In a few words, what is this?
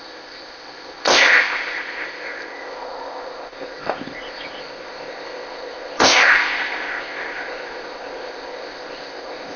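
revolver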